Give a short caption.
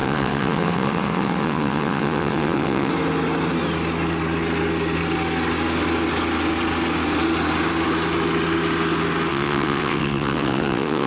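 2015 John Deere X758 garden tractor's three-cylinder Yanmar diesel running steadily as the tractor drives.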